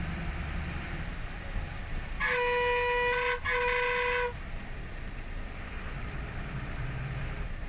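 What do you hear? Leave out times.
Bus engine and road noise heard from the driver's cabin, the engine's low hum dropping away and returning a few times.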